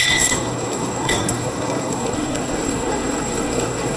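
Metal tongs clinking against a stainless steel pan and a glass bowl while noodles are lifted out. There is a sharp ringing clink just after the start, a few lighter taps, and another ringing clink just over a second in.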